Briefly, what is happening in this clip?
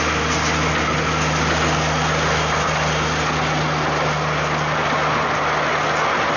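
Miniature passenger train rolling along its track, the carriages' wheels and the small locomotive's engine running with a steady low hum.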